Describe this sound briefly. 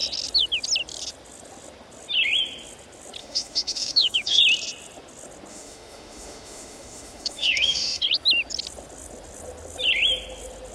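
A small songbird singing.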